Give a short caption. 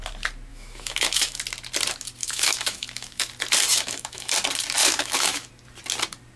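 A Donruss basketball hobby pack being ripped open.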